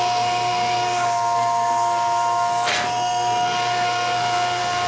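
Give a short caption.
Overhead hay crane's drive motors running with a steady high whine as the grab works over the hay, the pitch stepping slightly now and then.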